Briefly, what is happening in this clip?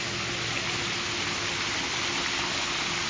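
Steady rushing hiss with a faint steady low hum underneath, unchanging in level.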